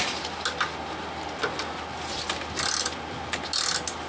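Scattered light clicks and a few short scraping rustles of hand work at a lower coolant hose and its metal bracket under a car's hood, over a low steady hum.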